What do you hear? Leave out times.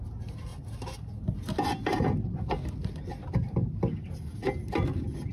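Socket ratchet clicking in short runs while a bolt on the tractor's oil pump is turned in. Later come louder metal knocks, clanks and scraping as the steel oil pan is handled up into place.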